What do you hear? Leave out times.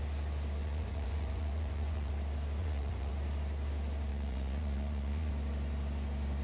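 Large vertical band sawmill running with a loud, steady low hum as the band saw rips a big log lengthwise into a slab.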